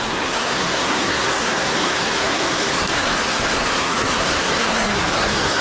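Steady rush of a rocky forest stream and its cascades, growing slightly louder toward the end.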